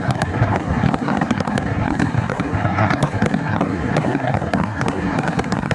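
Aerial fireworks going off in a rapid, unbroken barrage: many sharp bangs a second, overlapping one another.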